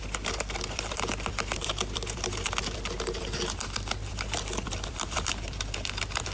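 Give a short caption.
Two guinea pigs biting, tearing and chewing crisp lettuce leaves: rapid, irregular crunching clicks.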